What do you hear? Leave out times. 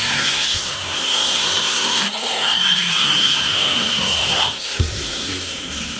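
Angle grinder with a thin cutoff wheel cutting through a box truck's sheet-metal roof: a loud whine and cutting screech. The motor's pitch sags and recovers again and again as the wheel bites, with short breaks between passes.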